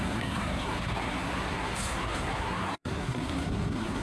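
Steady outdoor background noise with a low rumble and no distinct events, dropping out for an instant about three seconds in.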